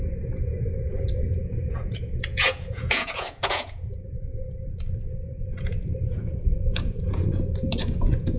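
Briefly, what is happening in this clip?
House-wrap seam tape being pulled off its roll in short rasping strips, three of them louder.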